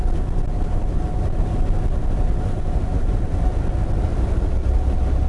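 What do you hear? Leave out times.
A semi truck's engine and road noise heard inside the cab while cruising at highway speed.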